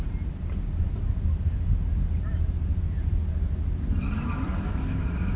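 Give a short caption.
Vehicle engines idling and rumbling in a drag-race staging line.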